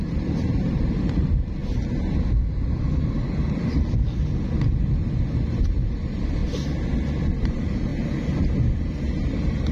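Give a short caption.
Car driving along: a steady, low road and engine rumble.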